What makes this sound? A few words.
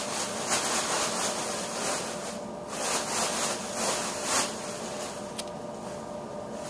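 ferret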